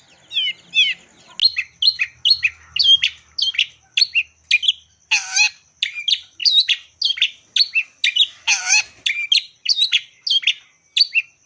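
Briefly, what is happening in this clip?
Long-tailed shrike (cendet) singing a fast, unbroken stream of high chirps and mimicked calls, including rapid sparrow-like bursts.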